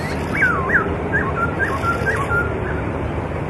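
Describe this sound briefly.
Black-throated laughingthrush singing: a quick run of short, clear whistled notes.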